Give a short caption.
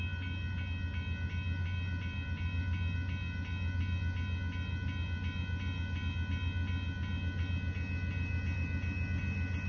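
Railroad crossing warning bell ringing steadily as the crossing lights flash and the gates lower, over a steady low rumble.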